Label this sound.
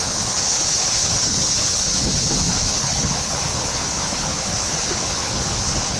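wind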